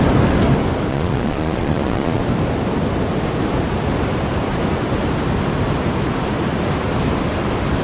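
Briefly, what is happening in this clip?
Steady rushing of falling water from a tall waterfall, an even wash of noise.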